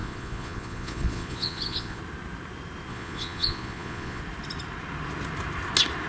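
Small birds chirping in a few short, high bursts over a faint low background rumble, with one sharp click about six seconds in.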